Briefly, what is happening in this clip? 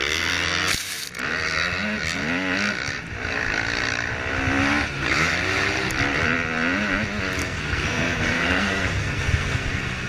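KTM 250 dirt bike engine revving up and down over and over as the rider accelerates and backs off through jumps and corners.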